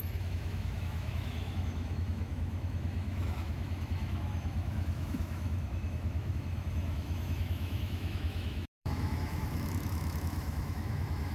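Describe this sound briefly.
Steady low engine drone and road noise of a tuk-tuk in motion, heard from its passenger seat.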